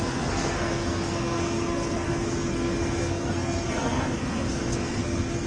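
A steady machine hum holding one constant tone, over a wash of background noise and faint, indistinct voices.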